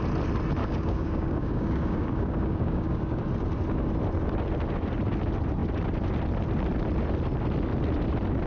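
17-foot Bass Tracker aluminium boat under way on outboard power: steady, heavy wind buffeting on the microphone over the constant drone of the motor.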